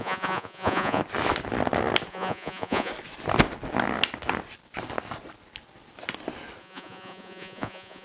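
Softbox fabric rustling and crinkling, with sharp clicks from its rods and plastic mount as it is handled and opened out. The rustling is dense for about the first half, then thins to a few scattered clicks and softer rustles.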